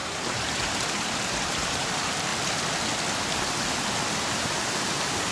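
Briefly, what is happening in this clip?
Fast mountain stream rushing and splashing over rocks.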